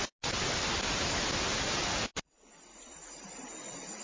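An edited-in burst of white-noise static, about two seconds long with a brief break near its start, that cuts off sharply. Then a steady high-pitched insect drone fades in.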